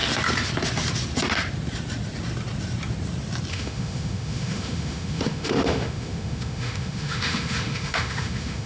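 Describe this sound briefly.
Hard plastic toy parts and a paper sticker sheet handled by hand: quiet rustling and rubbing with a few light plastic clicks and knocks.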